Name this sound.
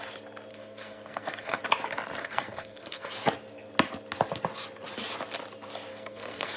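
plastic packaging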